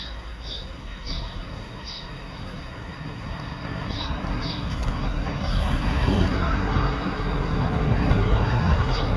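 A tabby cat hisses briefly at a kitten about five and a half seconds in, over short high bird chirps repeating about twice a second. A low rushing, rustling noise grows louder from about three and a half seconds in.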